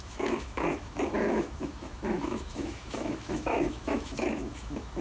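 Coton de Tulear puppies, about four weeks old, growling in many short, irregular bursts as they play-fight and play-bite one another.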